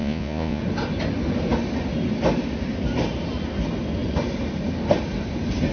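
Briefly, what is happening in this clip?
Passenger train coaches rolling past along a platform on arrival: a continuous rumble with the wheels clicking over rail joints.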